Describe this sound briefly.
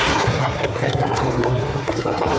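A hippo eating apples: apples knock into its open mouth and its jaws close on them.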